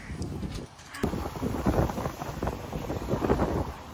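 Wind buffeting the microphone in irregular gusts, a loud rumble that starts suddenly about a second in.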